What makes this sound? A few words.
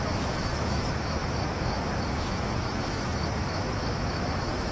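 lamp hum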